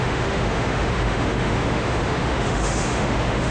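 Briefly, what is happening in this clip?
Steady background noise with a low rumble and no speech: room tone during a silent pause.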